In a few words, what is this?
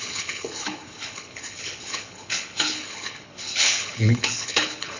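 sizzling pan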